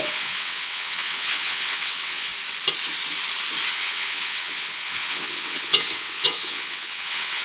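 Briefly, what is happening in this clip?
Water spinach stir-frying in a pan: a steady sizzle, with the occasional click and scrape of a utensil against the pan as it is stirred.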